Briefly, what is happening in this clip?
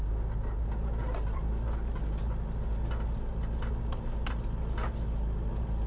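Mitsubishi Pajero's engine running steadily as it drives a rough forest trail, with knocks and rattles from the body and suspension over bumps.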